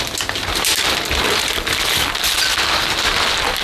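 Rods of an Aputure Light Dome 2 softbox being pulled out of their clips on the speed ring one after another, with several sharp clicks over continuous rustling of the softbox fabric as it collapses.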